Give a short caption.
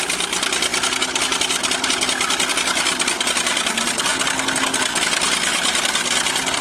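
Crawler bulldozer's diesel engine running with a fast, steady clatter.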